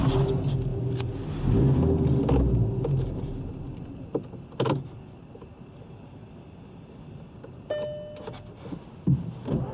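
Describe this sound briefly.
Skoda Octavia II ignition key and its key fob jangling as the key is turned off and back on in the ignition lock.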